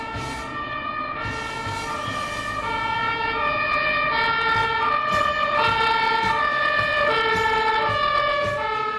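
A Dutch fire engine's two-tone siren, switching back and forth between a high and a low note about every half second. It grows louder as the fire engine approaches and passes close by.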